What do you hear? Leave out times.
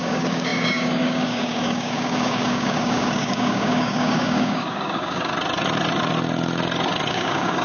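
Swaraj tractor diesel engine running steadily.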